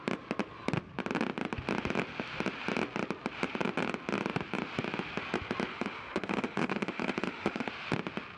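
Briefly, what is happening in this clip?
A fireworks display in full barrage: a dense, rapid run of shell bursts and crackles, one on top of the next with no gap.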